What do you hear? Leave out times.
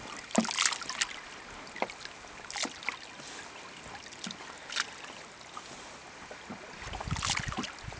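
A wet fishing net being hauled by hand over the side of a small boat.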